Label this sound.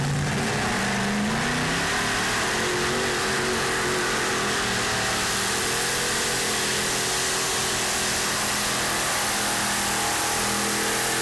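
tractor engine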